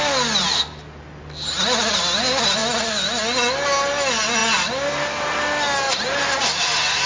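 Right-angle die grinder spinning a wire wheel against a steel mud flap bracket to clean it before welding: a motor whine that rises and falls in pitch as it is pressed on and eased off, over the scratch of the wire bristles. It stops briefly about half a second in, then starts up again and runs on.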